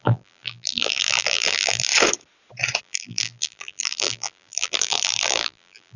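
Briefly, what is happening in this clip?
Trading card pack wrapper being torn open and crinkled by hand, crackling in two spells.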